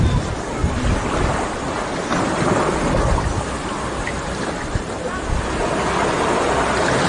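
Sea waves washing steadily, with wind rumbling on the microphone.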